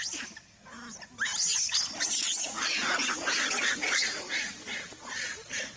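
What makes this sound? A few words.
monkey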